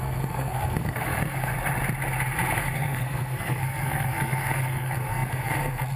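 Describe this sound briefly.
Steady, loud wind rush buffeting the microphone of a bicycle-mounted camera on a fast road-bike descent.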